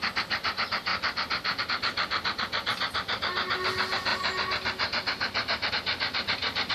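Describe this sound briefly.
LMS Black 5 No 45212 steam locomotive approaching under steam, its two-cylinder exhaust beating in a rapid, even chuff that grows steadily louder.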